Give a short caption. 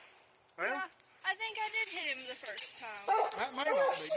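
Coonhounds barking repeatedly at the base of a tree where they have treed a raccoon.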